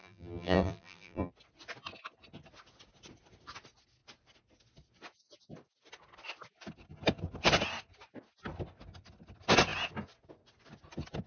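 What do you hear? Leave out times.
Irregular metallic clinks and clanks of hand tools and brake parts as the front brake rotor is taken off the wheel hub.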